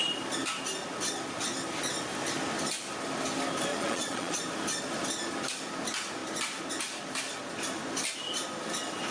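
Metal ladle knocking and scraping against a large iron kadai while mutton pieces are stir-fried, giving repeated sharp clinks at uneven spacing, a few a second, over a steady hiss.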